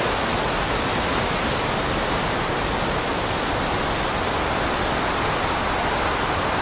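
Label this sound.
ambience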